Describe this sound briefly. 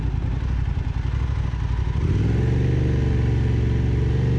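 Aprilia sport bike's engine running at low revs while rolling slowly at walking pace.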